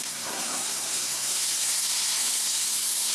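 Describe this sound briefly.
Sea robin (gurnard) fillets sizzling as they fry in oil in a small pan over a gas flame.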